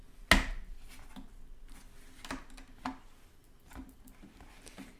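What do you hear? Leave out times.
Hard plastic clicks and knocks, with faint rustling between them, as fingers work a robot vacuum's clogged filter frame loose from its dust bin. There are about half a dozen clicks.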